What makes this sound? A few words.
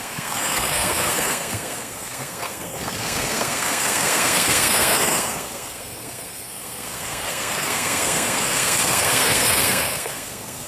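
ocean waves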